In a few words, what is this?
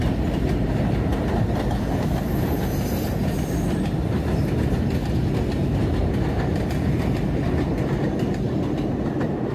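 subway train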